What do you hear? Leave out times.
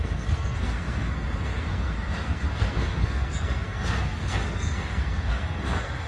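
Freight train of covered goods wagons rolling steadily past.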